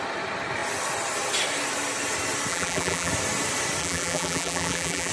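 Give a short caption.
Steady machine noise from a marble factory's stone-cutting machinery running.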